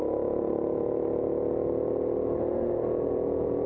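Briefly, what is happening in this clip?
Go-kart engine heard from on board, running hard.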